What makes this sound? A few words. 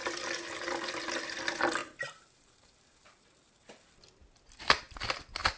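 pouring liquid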